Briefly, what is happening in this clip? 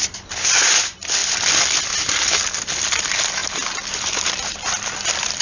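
Aluminium foil being crinkled and crimped around a pan as a cover.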